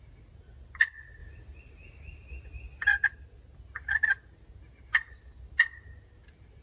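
Turkey clucks and yelps: sharp single notes about half a second in and twice near the end, with two short runs of quick notes in the middle.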